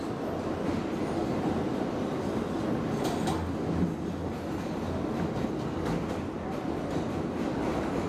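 NYC R160 subway car running at speed through a tunnel, heard from inside: a loud, steady rumble of wheels on rail, with a few sharp clicks about three seconds in.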